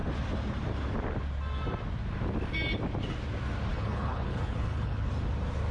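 Auto rickshaw's small engine running steadily under way, heard from the open passenger seat amid road and traffic noise. Short vehicle horn toots sound twice, about one and a half and two and a half seconds in.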